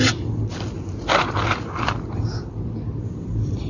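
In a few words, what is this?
dry pasta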